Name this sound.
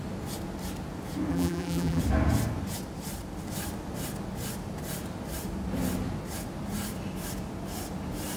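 paintbrush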